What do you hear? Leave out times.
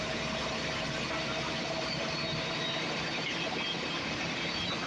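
Interior sound of a Scania L94UB single-deck bus, heard from the passenger saloon as a steady drone of the engine and running gear.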